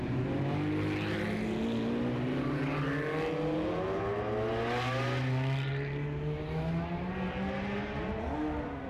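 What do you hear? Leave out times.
A line of Ferrari sports cars, among them an F430, a Testarossa and a 458 Italia, driving past one after another, several engines running at once. Their notes rise in pitch as each car accelerates away.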